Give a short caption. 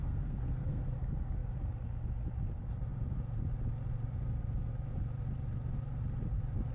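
Triumph Bonneville T120 parallel-twin engine running steadily while the motorcycle is ridden at a constant speed.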